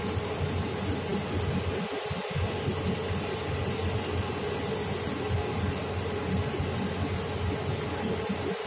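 Boeing 787 airliner's jet engines running at taxi power as the aircraft rolls past, a steady hum over a fluctuating low rumble that briefly drops out about one and a half seconds in.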